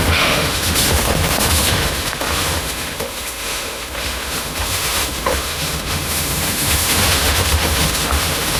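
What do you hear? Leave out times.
Wind buffeting the camera microphone as a bike moves fast along a wet gravel trail, with tyres hissing over the wet surface and scattered knocks and rattles from the bumps.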